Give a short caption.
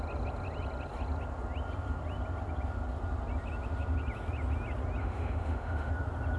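Distant Boeing 777-200ER's Rolls-Royce Trent 800 turbofans at takeoff power during the takeoff roll: a low rumble under a steady engine whine that slowly rises in pitch.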